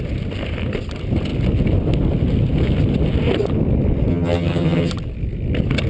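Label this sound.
mountain bike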